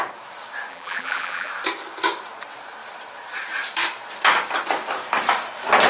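Plastic detergent dispenser bottle being handled: a thin pour of softener into a washing machine's detergent drawer, then a series of plastic clicks and knocks that come thicker in the second half as the bottle and its cap are handled.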